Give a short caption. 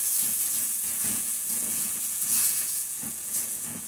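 Chopped tomatoes and onion sizzling in olive oil in a stainless steel pot.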